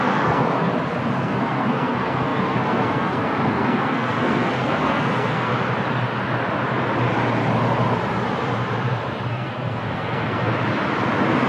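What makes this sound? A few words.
engine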